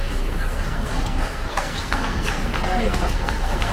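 Horse hooves clip-clopping on cobblestones, a run of irregular knocks.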